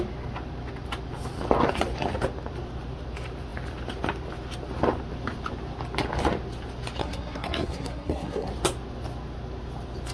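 Plastic binder sleeve pages rustling as Pokémon trading cards are slid into their pockets and pages are handled, with scattered light clicks and taps at irregular intervals.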